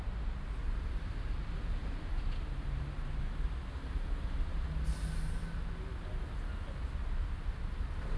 cologne, barbarossaplatz, verkehrszufluss neue weyerstrasse - cologne, barbarossaplatz, verkehrszufluss neue weyerstrasse 02
strassen- und bahnverkehr am stärksten befahrenen platz von köln - aufnahme: nachmittags
soundmap nrw: